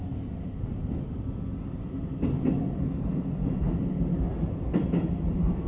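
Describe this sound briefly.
Electric commuter train heard from inside its rear cab while running: a steady low motor hum.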